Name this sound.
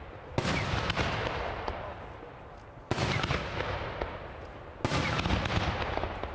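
fireworks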